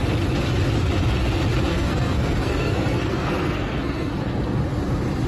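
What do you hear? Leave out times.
Automatic tunnel car wash heard from inside the car: water spraying and running over the body and windshield.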